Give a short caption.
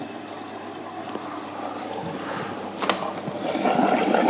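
Bosch WFF2000 washing machine's drum motor coasting down from a spin.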